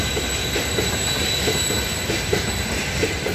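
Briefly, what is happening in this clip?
TEM2 diesel shunting locomotive hauling freight wagons past.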